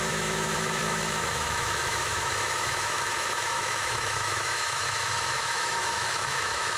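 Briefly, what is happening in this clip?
Mini electric chainsaw.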